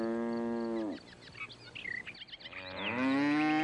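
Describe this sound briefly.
Cows mooing.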